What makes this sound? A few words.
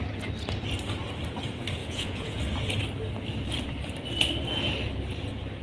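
slime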